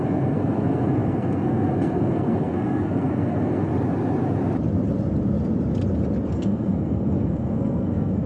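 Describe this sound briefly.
Steady running noise of a vehicle, changing abruptly several times.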